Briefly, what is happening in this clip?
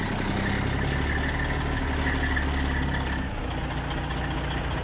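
Semi truck's diesel engine running under load as the tractor pulls its tanker trailer forward over packed snow, the engine note shifting up and down several times.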